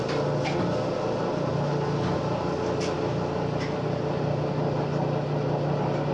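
Electric grinder motor running steadily with a low hum while grinding carrots into pulp for pressing, with a few light knocks as the carrots are fed in.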